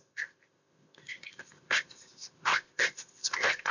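Tarot cards being shuffled and handled: a run of quick flicks and light slaps of card against card. It starts about a second in and grows busier toward the end.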